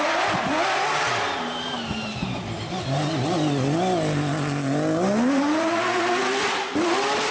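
Rally car passing flat out, its engine revving hard, the pitch climbing and falling back several times as the driver changes gear and lifts.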